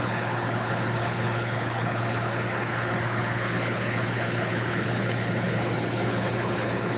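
Steady drone of a single-engine light aircraft's engine and propeller in flight, heard from inside the cabin, with a strong low hum.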